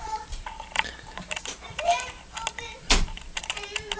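Small clicks and clatter of metal lock-picking tools being handled while one pick is swapped for a thinner hook and slid into the lock's keyway, with one louder knock a little after three seconds.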